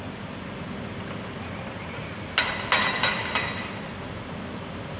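Demolition excavators running with a steady diesel rumble. About halfway through comes a quick run of four or five sharp metallic clanks, typical of the machines' steel attachments striking concrete and rebar.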